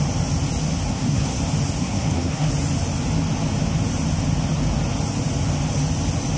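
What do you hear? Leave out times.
Steady ventilation noise of a car spray booth.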